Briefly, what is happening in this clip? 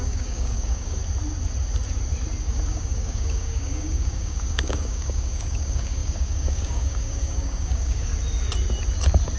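Steady high-pitched drone of insects, over a constant low rumble, with scattered small clicks and rustles.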